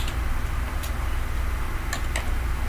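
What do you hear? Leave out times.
Typing on a computer keyboard: irregular sharp key clicks in short runs, over a steady low hum.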